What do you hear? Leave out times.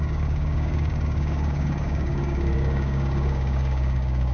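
1950 Land Rover Series 1's four-cylinder petrol engine running steadily as the vehicle drives slowly over rough grassy ground, heard close up from the bonnet.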